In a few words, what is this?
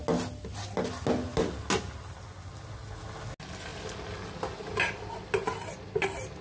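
spatula and wok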